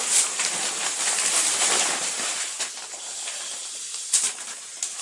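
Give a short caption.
Glossy gift-wrapping paper crinkling and rustling as a present is unwrapped by hand.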